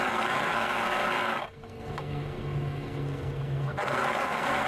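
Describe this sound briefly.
Brother 1034D overlocker running in three bursts as it stitches and trims a fabric edge.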